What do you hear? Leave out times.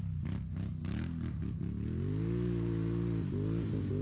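ATV (quad) engines revving up and down again and again as they are ridden around the track, over a steadier engine note underneath.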